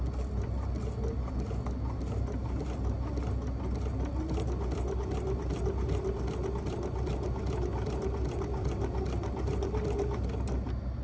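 Sewing machine stitching at a steady speed, the needle ticking rapidly over a low motor hum; a steady whine joins about three and a half seconds in, and the machine stops just before the end.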